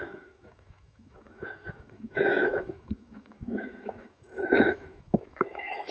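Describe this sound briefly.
A hiker breathing hard while walking: about six short, breathy exhales close to the microphone, the first the loudest.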